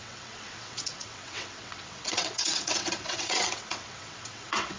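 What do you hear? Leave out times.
Makeup brushes and a plastic eyeshadow palette being handled on a desk: a few faint ticks.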